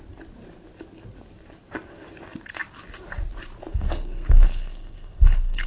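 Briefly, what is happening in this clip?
Close-up eating sounds: a person chewing and biting food.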